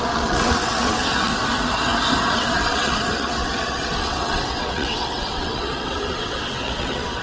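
The Flying Scotsman, an LNER A3 4-6-2 Pacific steam locomotive, reversing slowly away along the track, its running sound on the rails steady and getting gradually quieter as it moves off.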